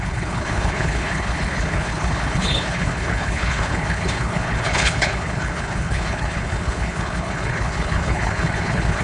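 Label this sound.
diesel engine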